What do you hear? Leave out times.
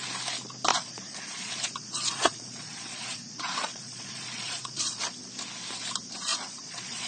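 Hand kneading crumbly chhena, milk curd drained after curdling with lemon juice, pressed and rubbed with the palm against a metal plate: soft squishing and scraping with many irregular little taps and clicks, over a faint steady low hum.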